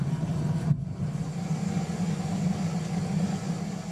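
Home-built oil-fired melting furnace firing, its burner fed by an electric blower, making a steady low rumble while cast iron melts.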